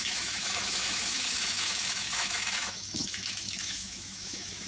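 Water from a hose pipe spraying onto a bicycle to rinse off its soap: a steady hiss and splatter, louder for about three seconds, then dropping and going on more softly.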